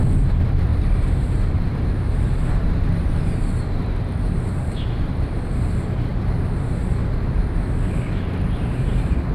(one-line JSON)
{"title": "Shimen, New Taipei City - Under the highway viaduct", "date": "2012-07-11 06:33:00", "latitude": "25.30", "longitude": "121.58", "altitude": "7", "timezone": "Asia/Taipei"}